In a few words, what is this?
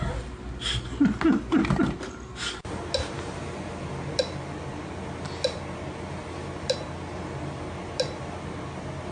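child laughter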